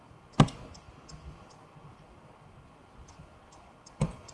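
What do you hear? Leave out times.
Computer mouse button clicks.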